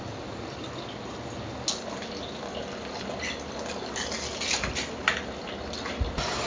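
Ramen-kitchen work sounds: a steady rush of water, with scattered clinks and knocks of bowls and utensils starting about one and a half seconds in.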